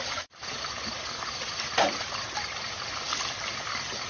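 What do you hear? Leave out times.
Water poured from a bowl over a bather, splashing and trickling down.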